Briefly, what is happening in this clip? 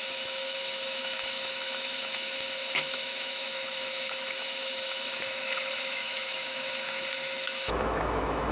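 A few short, sharp eating sounds.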